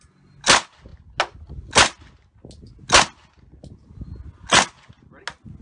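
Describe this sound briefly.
A fully automatic firearm being shot.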